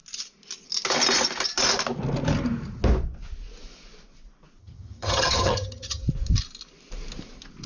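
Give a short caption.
Kitchen clatter of cutlery, dishes and a pot lid being handled and set down, some into a dishwasher rack: irregular clinks and knocks with a few longer scraping, rattling stretches.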